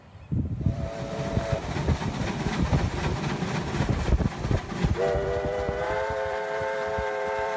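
Steam locomotive 3016 running past with a clattering, hissing noise. Its whistle gives a short blast about half a second in, then a long blast of several tones from about two-thirds through, stepping up slightly in pitch soon after it starts.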